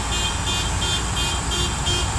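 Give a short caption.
Heavy diesel engines running in a steady low rumble.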